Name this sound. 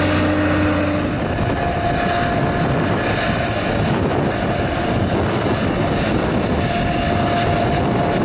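tractor engine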